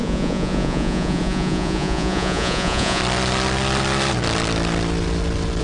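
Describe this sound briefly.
KTM 1290 Super Duke R's V-twin engine running through a full Akrapovic exhaust, accelerating hard with the pitch climbing and dropping at each of several upshifts.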